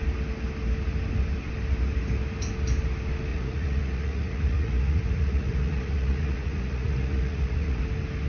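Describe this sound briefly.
Steady low mechanical rumble with a constant mid-pitched hum, and a few faint clicks.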